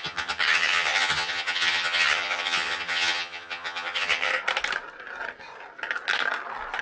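Marbles rolling and clattering down a plastic marble run: a dense rattle of small clicks and rolling for about five seconds, then a few separate clicks near the end.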